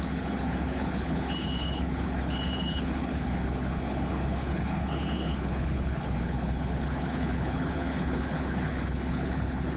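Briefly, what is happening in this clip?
Kubota SVL90 compact track loader with an AFE SS Extreme forestry mulcher running steadily, its diesel engine a constant drone.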